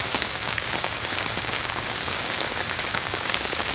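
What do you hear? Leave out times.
Steady rain falling, with a few sharper ticks of drops standing out now and then.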